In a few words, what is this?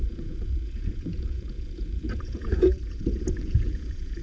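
water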